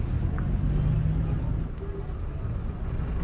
Cra., Bogotá, Colombia - Venececia, Av. 68
It is a main avenue in a popular and commercial neighborhood in the south of Bogota. The engines of the cars and buses that pass through this area at 6pm as the main corridor. The whistles of cars and motorcycles are heard from time to time in the foreground along with people riding their bicycles at a considerable speed. People pass by talking loudly in colloquial language.
21 May 2021, 18:00